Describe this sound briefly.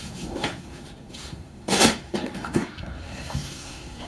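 A metal serving bowl or ladle knocking and scraping against a cooking pot and a plate as curry is dished out. It comes as a handful of separate clinks and rubs.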